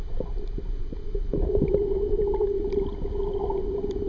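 Underwater sound picked up by a submerged waterproof camera: a muffled low rumble with scattered sharp clicks and crackles. A steady hum sits underneath and grows louder from about one and a half seconds in.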